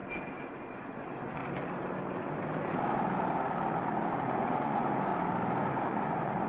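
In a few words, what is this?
car engine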